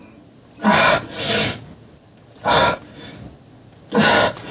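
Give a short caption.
A man's heavy, effortful breathing as he bench-presses a 40 kg barbell on sore muscles.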